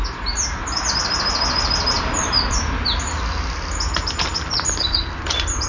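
A songbird singing rapid trilled phrases of quickly repeated high notes, over a steady low rumble, with a few sharp clicks in the second half.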